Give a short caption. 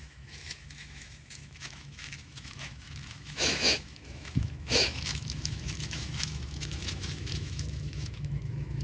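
Scattered rustling and crunching of dry leaves and twigs under feet and dogs' paws.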